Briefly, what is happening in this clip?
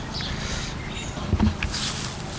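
Birds chirping in short, quick calls over a steady low rumble.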